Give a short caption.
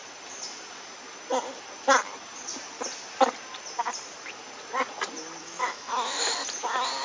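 Steady high-pitched insect drone.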